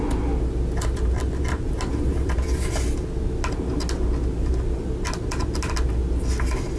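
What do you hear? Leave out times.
Small, irregular clicks and light scrapes of laser-cut wooden model parts being handled and snugged into place by hand, over a steady low hum.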